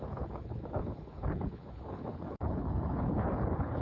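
Wind buffeting a phone's microphone, a steady rumbling noise strongest in the low end, broken by a split-second gap about two and a half seconds in.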